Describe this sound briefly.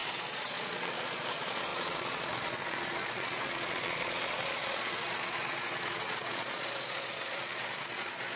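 Homemade cord-making machine running steadily: a motor under a sewing-machine table drives a belt, pulleys and a shaft that spins the cord spindle, giving a continuous mechanical whirr and rattle.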